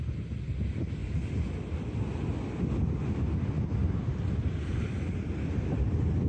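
Ocean surf breaking and washing up on a sandy beach, heavily buffeted by wind on the microphone, which gives a steady low rumble under the hiss of the waves.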